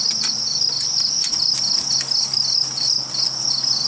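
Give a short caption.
Insects trilling steadily in a fast, high pulsing chorus, broken by a few sharp clicks of hand tools on engine parts.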